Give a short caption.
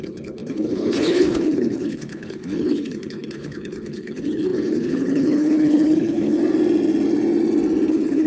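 Simulated engine sound from an engine sound simulator module's speaker on a Redcat Gen8 V2 RC crawler, following the throttle.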